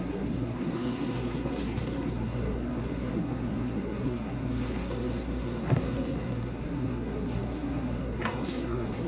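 A sip of white wine drawn in and worked around the mouth, with airy slurping twice, over a steady low electrical hum. A soft knock about six seconds in as the glass is set down on the table, and another just before the end.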